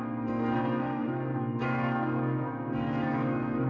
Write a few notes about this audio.
On the national day fest, ringing of all the small bells. The big bell Salvator, located on the north tower, doesn't ring at this moment. Recorded inside the tower. Thanks to Thibaut Boudart for precious help to record these bells. ~~~Before the bells ringing, there's the automatic hour chime.